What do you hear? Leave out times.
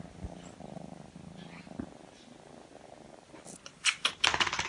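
Small black kitten purring close to the microphone, a steady low rumble.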